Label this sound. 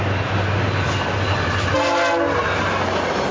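passenger train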